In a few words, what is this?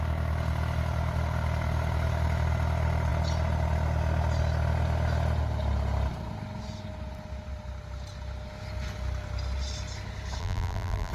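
tractor engine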